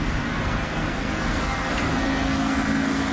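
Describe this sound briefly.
Street traffic in a jam: a steady low rumble of idling bus, minibus and car engines.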